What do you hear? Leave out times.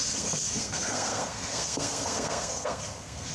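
Rustling and handling of cardboard-backed, plastic-bubble action-figure cards, with a few sharp taps and knocks as a card is pulled from the box.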